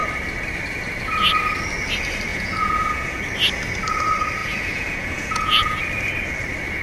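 Wild-animal soundscape: a short whistled note repeating evenly about every second and a quarter over a steady high trill, with a few brief sharp chirps scattered through.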